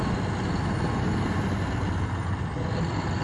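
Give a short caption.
Caterpillar C13 ACERT straight-six diesel of a NABI 40-foot transit bus, heard loud from the rear seats, pulling hard as the bus gets under way.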